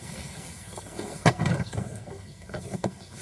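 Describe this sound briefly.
Knocks and crackling from a homemade chipboard hand hay press as its lever is worked down to compress the hay.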